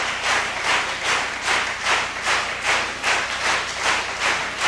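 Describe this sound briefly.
Concert audience applauding after a piano recital.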